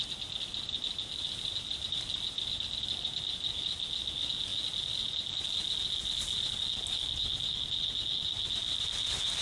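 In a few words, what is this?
night chorus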